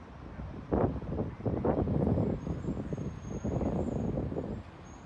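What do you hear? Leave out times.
Road traffic going by.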